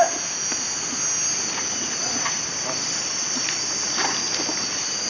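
A steady, high-pitched drone of a chorus of forest insects, with a short shouted voice call just at the start and a few faint knocks and splashes.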